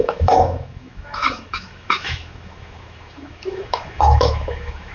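Cubes of softened butter tipped from a small plastic bowl into a stainless steel mixing bowl: a handful of separate soft knocks and clatters, the loudest about half a second in and another pair about four seconds in.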